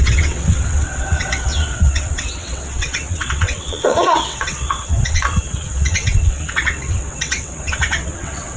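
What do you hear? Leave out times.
Mynas chirping and calling in short, varied notes, some gliding up or down in pitch.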